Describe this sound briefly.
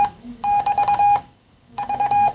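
Shortwave Morse code from the 4XZ Israeli military number station, received in CW mode at 4331 kHz: a single steady beep keyed on and off in dots and dashes at about 22 words per minute. It repeats the station's idling call 'VVV DE 4XZ' over and over while it waits to send its five-figure groups.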